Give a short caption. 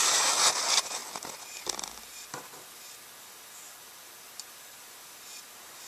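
Camera handling noise.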